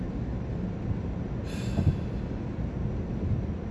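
Steady low rumble heard inside a car's cabin, from the engine and road, with a brief hiss about two seconds in.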